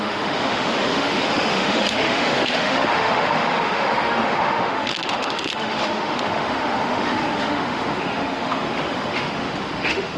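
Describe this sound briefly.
Steady rushing wind noise on the microphone of a camera moving along a city street, mixed with passing traffic, with a few short sharp clicks and rattles scattered through.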